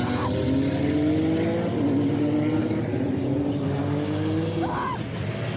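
Race car engine accelerating, its pitch climbing steadily, dropping at a gear change about two seconds in and then climbing again.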